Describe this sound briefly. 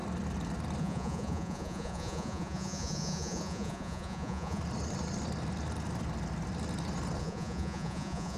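BMW E30's M20 straight-six engine idling steadily while the car sits stationary.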